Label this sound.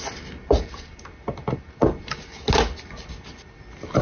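handling noise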